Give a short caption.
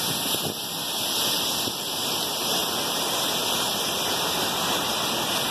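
Steady rush of water released from a dam's outlet, flowing fast and choppy down the river channel below.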